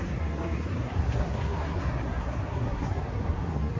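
Busy city street noise: a steady low rumble of traffic moving along a multi-lane road, with indistinct voices of passers-by.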